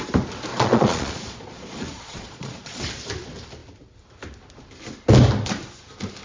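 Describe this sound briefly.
Cardboard shipping carton being handled and opened.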